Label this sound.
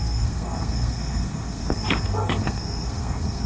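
insect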